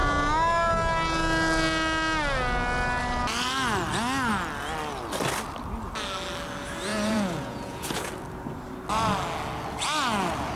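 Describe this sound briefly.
Electric motor and propeller of a small thin-foam RC F-22 model plane whining in flight.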